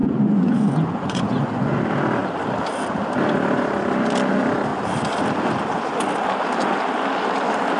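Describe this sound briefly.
Golf cart driving along a dirt path: a steady noise of the cart running and its tyres on the ground.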